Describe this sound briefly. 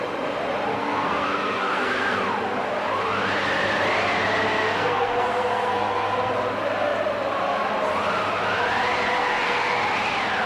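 A siren wailing, its pitch rising and falling in slow, uneven sweeps several times.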